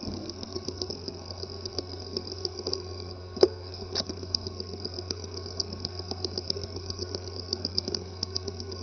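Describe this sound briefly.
Sound samples of hard drives with a physically damaged disk assembly.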